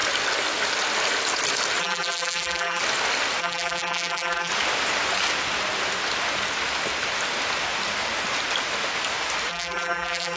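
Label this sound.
boiling liquid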